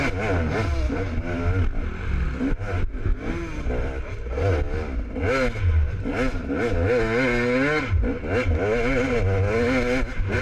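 Dirt bike engine revving up and down over and over as the throttle is worked, with rumbling wind buffeting and the odd knock and rattle over bumps.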